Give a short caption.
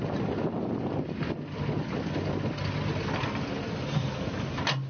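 JCB 3DX backhoe loader's four-cylinder diesel engine running steadily under load while the backhoe digs and dumps earth. Scattered knocks and scrapes come from the bucket and from falling soil and rocks.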